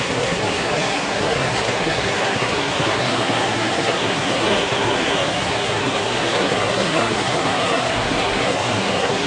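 Rushing water of a mountain stream running over rocks, a steady even noise.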